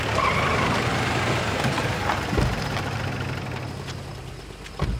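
An SUV and a jeep driving on a dirt road, engines running with a broad rush of tyre and road noise. The engine sound fades out about three-quarters of the way through as the vehicles stop, followed by two low thumps near the end.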